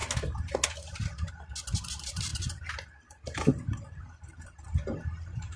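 Makeup containers and tools being handled: scattered light clicks and knocks, one sharper knock a little past halfway, and a brief rapid rattle about one and a half seconds in.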